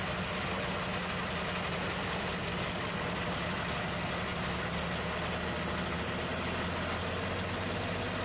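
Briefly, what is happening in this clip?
Engine of a tractor-pulling machine running loudly and steadily on a stationary test while its water-injection system is tried.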